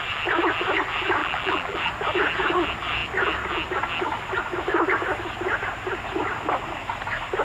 Zhonggua Rd., 桃米里 - Ecological pool
Bird sounds, Frog sounds
Zoom H2n MS+XY